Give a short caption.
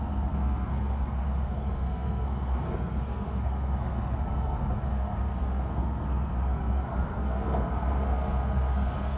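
Steady low rumble and running noise of an E5 series Shinkansen at speed, heard from inside the passenger car.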